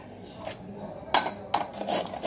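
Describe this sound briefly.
Green bell pepper (capsicum) grated on a flat metal grater.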